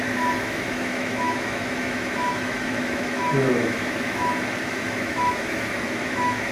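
Therapy laser unit giving short, evenly spaced beeps about once a second, the audible tone that sounds while its handheld probe is emitting, over a steady electrical hum.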